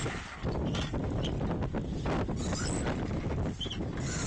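Strong wind buffeting the phone's microphone on a sailboat, a loud low rumble with irregular rustles and knocks from the sail and handling.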